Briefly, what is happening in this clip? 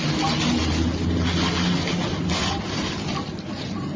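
Soft rustling and crinkling of plastic cling film lining a muffin tin as prawns are handled into the cups.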